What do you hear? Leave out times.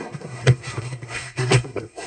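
Fabric rustling and a few sharp plastic clicks as an embroidery hoop holding a piece of cloth is handled and fitted onto an embroidery machine's hoop arm.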